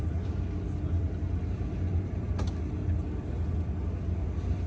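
Yacht's engine running steadily with a low rumble, under load as it pushes two yachts tied alongside.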